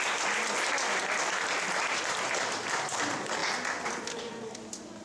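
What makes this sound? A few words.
audience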